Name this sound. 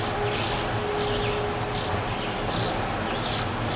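cricket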